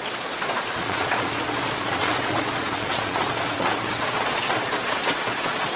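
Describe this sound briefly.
Heavy rain falling, a steady hiss with scattered sharp taps.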